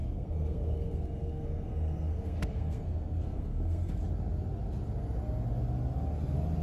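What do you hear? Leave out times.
City bus running along a street, heard from inside the passenger cabin: a steady low rumble of engine and road noise.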